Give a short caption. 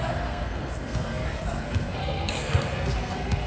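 Players and spectators calling out and cheering in a gymnasium, several voices overlapping with one falling shout, and a volleyball knocking on the hardwood floor a few times.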